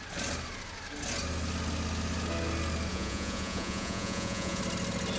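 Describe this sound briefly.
John Deere mower's engine running.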